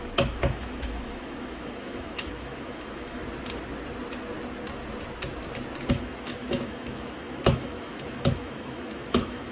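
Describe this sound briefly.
Scattered sharp clicks and taps of a precision screwdriver working small screws out of a graphics card's metal backplate, with the screws being handled and set down.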